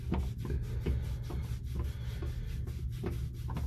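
A wet cloth towel scrubbed briskly back and forth over a soaped, wet forearm, in quick repeated rubbing strokes.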